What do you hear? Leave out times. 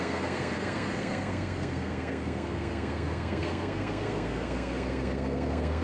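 Car engine running at the kerb with street noise and voices.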